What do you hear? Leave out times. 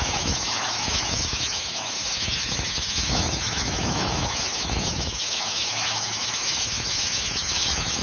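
Compressed-air blow gun hissing steadily as it blows dust off a display panel's surface, the blast growing and easing in strength several times.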